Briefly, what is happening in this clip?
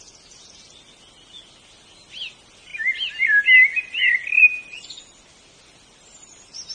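Brown-hooded kingfisher calling.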